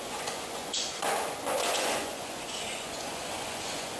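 A sharp click about a second in, then a knock and a short clatter: a black plastic extension cord reel being handled.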